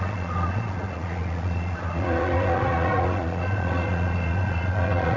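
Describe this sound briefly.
A GE ES44AC-H diesel locomotive's multi-tone air horn sounding in separate blasts as the train approaches.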